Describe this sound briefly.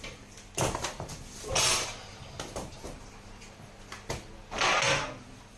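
Handling noises of a large reticulated python being held and moved at its glass terrarium: a few sharp knocks and thumps, and about four short rushing, hiss-like bursts of noise.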